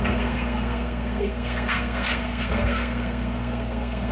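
Steady low hum of a kitchen appliance, with a few faint light clicks about two seconds in.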